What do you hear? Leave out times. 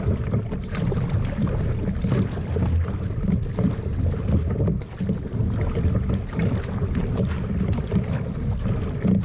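Kayak being paddled: a rough, continuous low rumble of paddle strokes and water against the hull, heard through poor GoPro audio.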